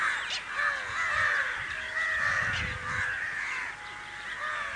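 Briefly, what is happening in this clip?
A large flock of crows cawing, many short calls overlapping into a continuous, fairly faint chorus.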